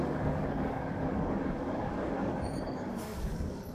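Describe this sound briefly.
Car driving on city streets: steady engine hum and tyre and road noise.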